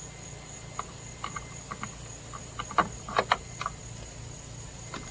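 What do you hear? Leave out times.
A steady, high insect trill runs through, over a low hum. Scattered sharp clicks and knocks come on top of it.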